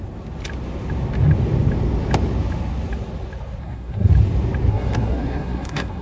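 Car cabin road noise at motorway speed in light rain: a steady low tyre and wind rumble that swells twice, with a few short sharp ticks.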